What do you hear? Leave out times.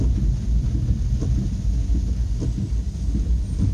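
Heavy rain falling, under a steady low rumble.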